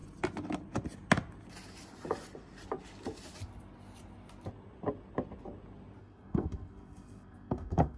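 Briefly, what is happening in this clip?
Kitchen handling sounds: irregular knocks, clinks and taps as glass containers, vegetables and utensils are picked up and set down on a wooden cutting board.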